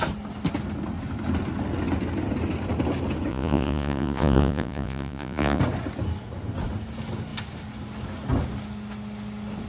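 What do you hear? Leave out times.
Mercedes Econic refuse truck with a Faun Variopress body, its engine and hydraulics humming steadily while the Zoeller lifters tip wheelie bins. Repeated clattering bangs of bins against the lifter and hopper, with several short bursts of air hissing.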